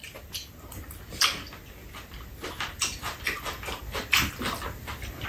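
Close-up eating noises from two people at a meal: wet chewing and lip-smacking in quick, irregular clicks, with the odd spoon knocking a bowl.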